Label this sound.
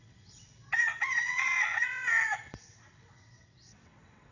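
rooster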